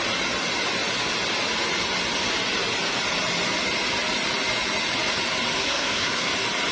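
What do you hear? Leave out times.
A steady, even rushing noise with a faint hum in it, unchanging throughout, like a fan or blower running close by.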